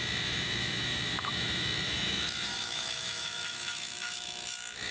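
Table saw running, heard faintly as a steady whine that thins out about halfway through, with one small click near the start.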